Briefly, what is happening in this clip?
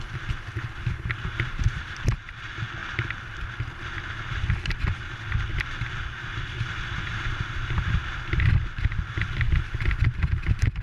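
Giant Trance Advanced full-suspension mountain bike ridden over a rough dirt and gravel track, heard from a handlebar-mounted action camera: tyre rumble with frequent knocks and rattles from the bike and camera mount over bumps.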